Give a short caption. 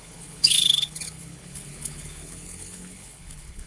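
Canaries calling.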